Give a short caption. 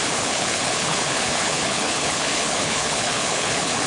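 Waterfall rushing steadily, an even unbroken hiss of falling water.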